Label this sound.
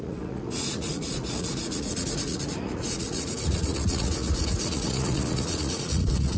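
pencil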